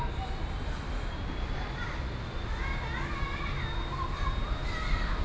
XingYa Park, Taipei City - in the Park
Holiday in the Park, Sitting in the park, Traffic Sound, Birds sound, Children and parents playing badminton
Please turn up the volume a little. Binaural recordings, Sony PCM D100+ Soundman OKM II
Taipei City, Taiwan, 4 April 2014, ~17:00